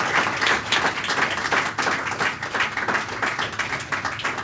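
Audience applauding, a dense run of many hands clapping that thins slightly near the end.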